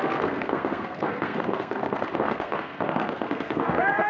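Paintball markers firing rapid, overlapping volleys of shots, with a long held call starting about four seconds in.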